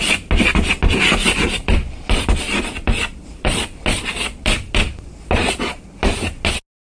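Chalk writing on a chalkboard: quick scratchy strokes with sharp taps as the chalk strikes the board, cutting off suddenly near the end.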